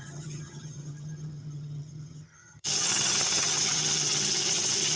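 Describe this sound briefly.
Single-cylinder engine of an old Yamaha motorcycle idling steadily.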